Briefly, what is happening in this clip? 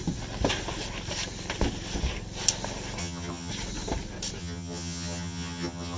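Steady low hum of a portable generator running, with soft knocks and rustling of upholstered cushions and seat boards being moved and set in place.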